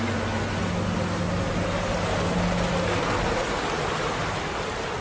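Hurricane wind and heavy rain, a steady dense rush of noise with a faint low howl under it.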